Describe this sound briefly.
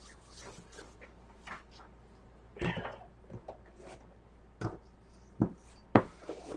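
Paper and craft materials being handled on a work table: short stretches of rubbing and rustling, with scattered light taps and clicks.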